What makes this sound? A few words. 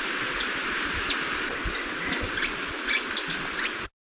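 hummingbird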